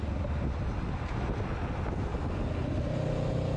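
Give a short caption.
Honda Rebel 500's 471 cc parallel-twin engine running at road speed, heard from the saddle over wind and road noise.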